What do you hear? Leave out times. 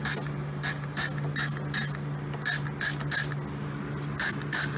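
Trigger spray bottle of interior cleaner being squeezed over and over onto a car's door sill trim: about fifteen short spritzes in quick clusters, over a steady low hum.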